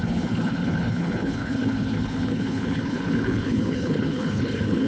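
Off-road Jeep's engine running loud and steady, holding one speed.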